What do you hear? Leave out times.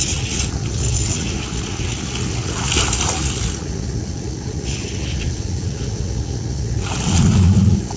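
Steady low hum of a bass boat's bow-mounted trolling motor under water and wind noise.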